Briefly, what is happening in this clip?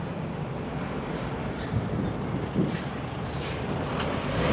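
Diesel engines of heavy goods lorries running as they pull around a roundabout, with other traffic passing.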